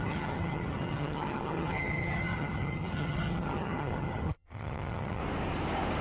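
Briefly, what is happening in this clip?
Heavy road traffic of container trucks and motorbikes passing under an elevated toll road, a steady low rumble of engines and tyres.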